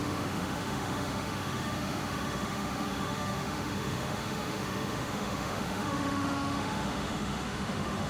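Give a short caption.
Cat wheeled excavator's diesel engine idling steadily.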